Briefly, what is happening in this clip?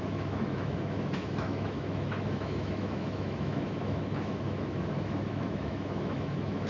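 Indesit IDC8T3 condenser tumble dryer running mid-cycle: a steady low motor and fan hum, with occasional sharp clicks from the tumbling load.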